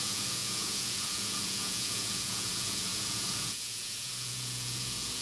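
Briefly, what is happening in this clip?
CNC vertical mill cutting titanium with a 1/2-inch carbide end mill under flood coolant, over a steady hiss of coolant spray.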